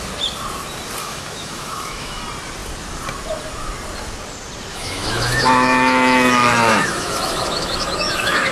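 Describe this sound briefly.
Cattle mooing over birdsong.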